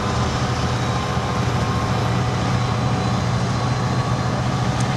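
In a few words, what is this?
diesel locomotive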